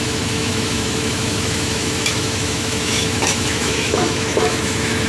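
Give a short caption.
Tomatoes and green chillies frying in ghee in an aluminium pot while being stirred with a wooden spatula: a steady sizzle with scattered knocks and scrapes of the spatula against the pot.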